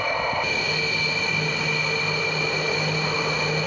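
A Sukhoi Su-34's twin turbofan jet engines running at taxi power: a steady high whine over a rushing noise.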